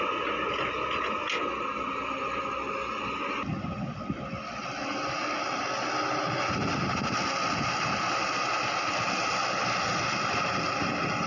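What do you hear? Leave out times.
Caterpillar hydraulic crawler excavator's diesel engine running steadily under load as the machine works, with a steady high-pitched tone over the engine noise.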